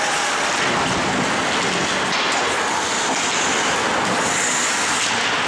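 Steady, loud rink noise of an ice hockey game in play: skates and sticks on the ice, with the arena's hum.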